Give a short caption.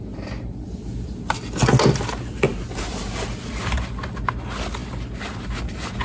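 Hands working on a plastic RC car chassis: scattered clicks and knocks of plastic parts and tools.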